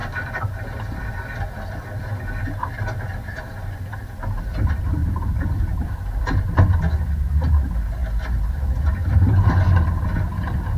Utena, Lithuania, a piece of rusty wire
remains of the fence-wire surrounding the abandoned soviet era basin. contact mics